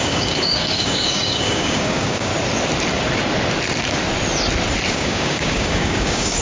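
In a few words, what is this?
birds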